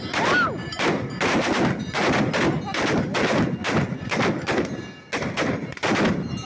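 A ragged volley of black-powder guns fired by many shooters: more than a dozen loud shots in quick, irregular succession, some nearly overlapping, each with a short echoing tail.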